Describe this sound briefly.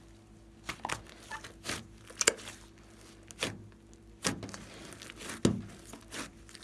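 Hands kneading, pressing and stretching a large batch of glossy slime, giving irregular sharp pops and crackles as trapped air bursts and the slime tears and folds.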